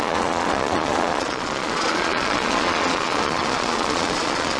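Steady road and engine noise inside a moving motorhome's cab, dipping slightly about one and a half seconds in.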